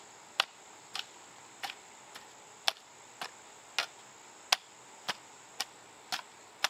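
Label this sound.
hoe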